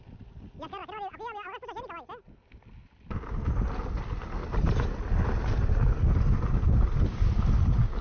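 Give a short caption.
Riding noise from an off-road electric unicycle ride.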